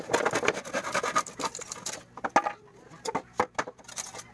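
Handsaw cutting through plywood in quick rasping strokes, finishing the cut about two seconds in; a few separate knocks and taps follow as the cut-off piece comes free.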